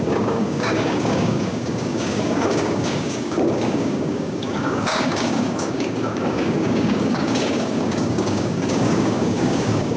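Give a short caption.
Candlepin bowling alley noise: a steady rumble of balls rolling on the wooden lanes, scattered sharp knocks and clatters of pins and pinsetter machinery, and indistinct voices.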